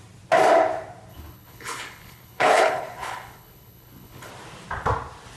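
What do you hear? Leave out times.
Drywall knife working joint compound: short, sharp metal scrapes with a brief ring, many coming in quick pairs.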